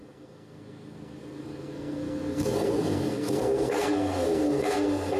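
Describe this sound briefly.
1988 Honda CRX Si's D16A6 four-cylinder engine running through a newly fitted budget aftermarket exhaust with a test pipe in place of the catalytic converter.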